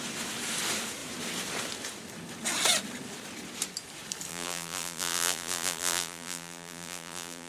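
Rustling and crinkling of hammock fabric and mosquito netting being pulled and spread out by hand, in irregular bursts, with a louder swish about two and a half seconds in.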